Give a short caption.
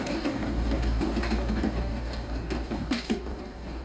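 Large cat exercise wheel turning on its base as a cat walks inside it.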